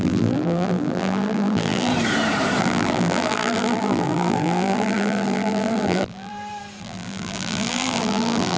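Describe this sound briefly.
Rally cars at full speed on gravel stages, one after another: engines revving up and dropping back with each gear change, over the noise of tyres sliding and spraying gravel. The sound changes abruptly several times as one car gives way to the next.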